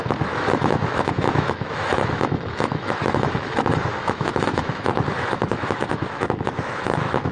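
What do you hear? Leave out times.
Fireworks display: a rapid, dense string of crackles and pops from crackling firework effects.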